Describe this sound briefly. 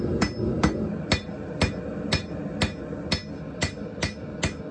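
A blacksmith's hand hammer forging a red-hot steel machete blade on an anvil.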